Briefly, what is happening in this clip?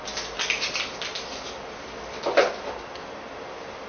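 Scattered light clinks and knocks of small hard objects being handled.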